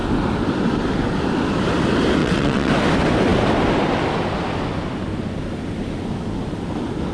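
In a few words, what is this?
ocean waves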